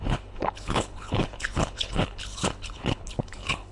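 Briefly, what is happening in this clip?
Close-miked eating sounds.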